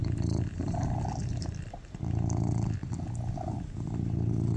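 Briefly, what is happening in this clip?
Domestic cat purring loudly and continuously.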